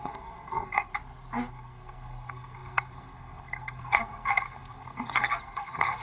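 Off-road buggy driving over rough ground: irregular rattles and knocks from the body and roll cage over a faint steady engine hum, getting busier and louder in the last few seconds.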